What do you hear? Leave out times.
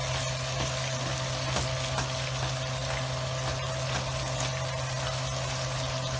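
Ground beef and onions sizzling steadily in grease in a nonstick frying pan, with light scrapes and ticks as a plastic spatula stirs them. A steady low hum runs underneath.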